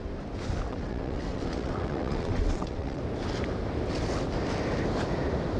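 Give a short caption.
Wind buffeting the camera microphone with a low rumble, mixed with the irregular rustle and crunch of footsteps through dry fallen leaves.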